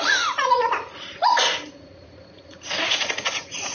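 A man and a woman laughing, with a short high-pitched squeal about a second in. About two and a half seconds in comes a loud hissing breath through bared teeth, a reaction to the burn of very spicy noodles.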